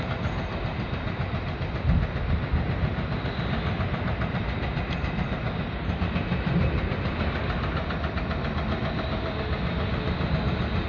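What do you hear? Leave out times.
Tracked excavators running steadily, with a low engine rumble and a few short heavy thuds.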